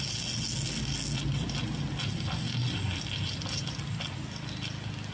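Butter, garlic and crab sizzling in a miniature copper frying pan as sweet chili sauce is added, with light clicking and scraping from a tiny utensil in the pan.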